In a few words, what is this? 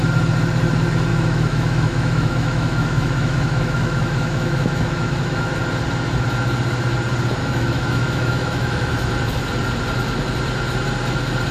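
car engine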